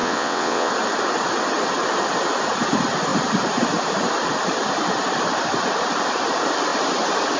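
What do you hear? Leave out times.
A steady, even rushing hiss.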